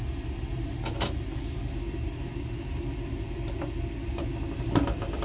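Steady low rumble of a Hitachi Class 800 train running, heard inside its toilet cubicle. Over it come a few sharp clicks of the toilet door's lock and handle being worked, the clearest about a second in and again near the end.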